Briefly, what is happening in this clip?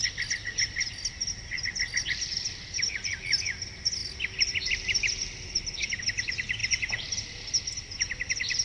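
Forest birdsong: several birds chirping and trilling in quick repeated notes, overlapping all through, over a steady high-pitched background hiss.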